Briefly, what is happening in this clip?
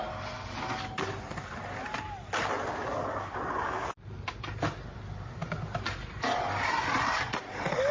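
Skateboard wheels rolling on concrete, broken by several sharp clacks of the board.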